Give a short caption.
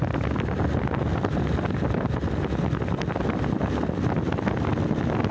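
Steady rush of wind buffeting the microphone on a motorcycle at cruising speed, with the bike's engine and road noise running beneath it.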